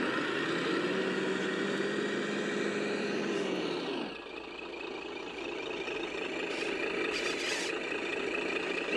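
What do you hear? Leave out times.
RC scale 8x8 truck's motor and drivetrain running under throttle, a steady pitched hum that glides up and down in pitch as the truck starts, stops and changes speed several times, with tyres crunching over gravel and sand and a few short clicks.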